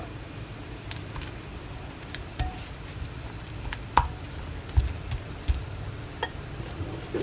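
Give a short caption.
Silicone spatula working softened butter in a ceramic bowl.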